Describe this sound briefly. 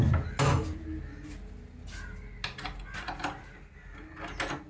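Carved wooden double door and its brass bolts being worked by hand.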